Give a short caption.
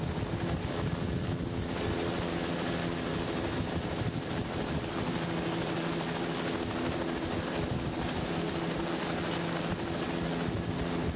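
Boat engine running steadily under way over a loud rushing noise.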